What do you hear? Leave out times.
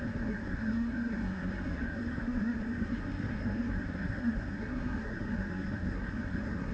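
Cessna 208B Caravan's single turboprop engine and propeller droning steadily in flight, heard inside the cockpit.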